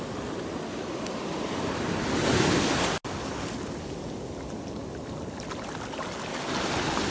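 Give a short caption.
Ocean surf: waves breaking and washing ashore in a steady rush that rises and falls in swells, with some wind noise on the microphone.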